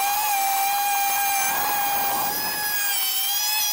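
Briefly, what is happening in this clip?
Handheld electric circular saw (a small marble-cutter type) cutting through an acrylic (mica) sheet. The motor's whine is loud and continuous, and its pitch drops and wavers as the blade is pushed into the cut.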